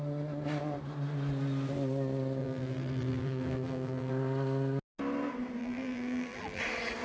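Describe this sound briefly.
Suzuki Swift S1600 rally car's 1.6-litre four-cylinder engine at high revs, holding a steady note as the car passes close and pulls away. After a brief break the car is heard again approaching.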